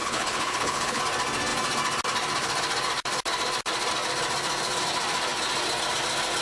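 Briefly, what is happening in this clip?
A turning gouge cutting into a large, rough, out-of-round wood blank spinning on a lathe: a loud, continuous rapid chatter of the interrupted cut, broken by a few brief dropouts.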